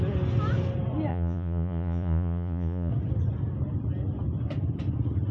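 Street market ambience: people talking, over a steady low rumble of motorbike traffic, with two sharp knocks about four and a half seconds in.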